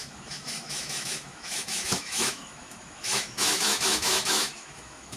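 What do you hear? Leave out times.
Scraping and rubbing of flat-pack furniture parts being worked by hand during assembly.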